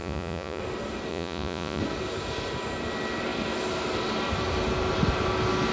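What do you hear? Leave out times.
Airbus A321neo's two geared turbofan engines running at idle as the airliner taxis slowly on the apron.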